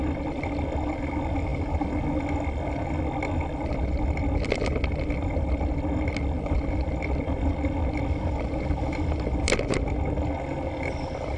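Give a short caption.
Wind rushing over a bike-mounted action camera's microphone along with mountain bike tyres rumbling on tarmac, a steady noise broken by a few sharp clicks.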